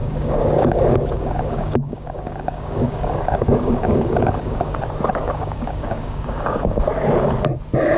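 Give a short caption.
Aquarium water sounds heard close up: a steady low hum, like a filter or air pump, under irregular bubbling and gurgling with small clicks.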